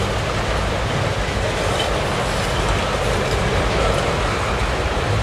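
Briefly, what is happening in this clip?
Freight train tank cars rolling across a steel girder bridge: a steady rumble and rattle of steel wheels on rail, with a few faint clicks.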